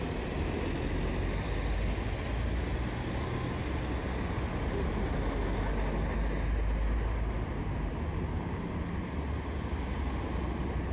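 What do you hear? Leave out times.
Riding noise from an electric scooter.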